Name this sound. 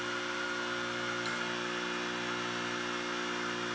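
hydraulic pump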